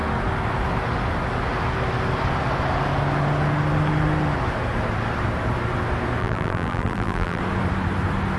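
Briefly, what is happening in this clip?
Steady running noise of a moving vehicle, with a low hum that changes pitch a few times.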